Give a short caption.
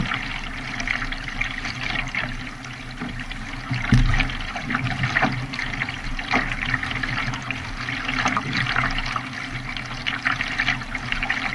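Water splashing and trickling as a K1 racing kayak is paddled.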